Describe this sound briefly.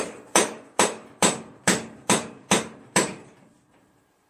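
Hammer blows on metal, two runs of quick, even strikes (about eight.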